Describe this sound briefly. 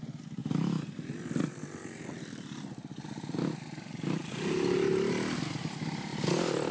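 KTM 250 SX-F motocross bike's single-cylinder four-stroke engine being ridden, revving up and down again and again with its pitch rising and falling as the throttle is worked.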